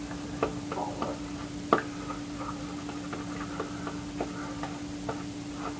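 Gold Dollar stainless 6/8 straight razor scraping through lathered stubble: faint, irregular crackling ticks as the blade cuts the whiskers, with a steady low hum underneath.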